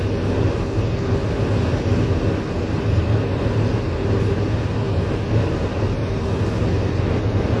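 ThyssenKrupp passenger lift car travelling downward at speed, a steady low rumble and hum from the car running down the shaft.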